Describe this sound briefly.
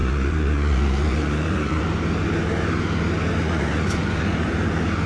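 Heavy road-building machine's diesel engine running steadily under work.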